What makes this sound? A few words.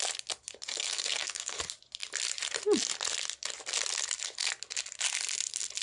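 plastic wrapper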